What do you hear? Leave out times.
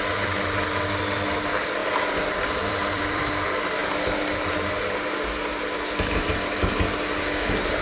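Electric hand mixer running at a steady speed, its beaters working a dry flour mixture in a metal bowl, with a few short clicks along the way.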